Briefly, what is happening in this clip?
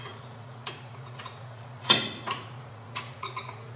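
Metal hand tools working on an engine block.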